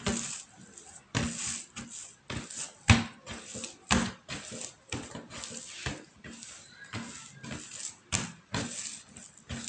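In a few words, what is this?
kitchen utensils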